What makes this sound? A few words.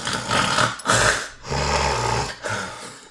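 human snore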